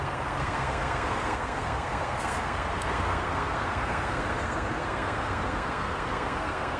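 Steady road traffic noise: a continuous rush of passing vehicles with a low rumble, swelling slightly about half a second in.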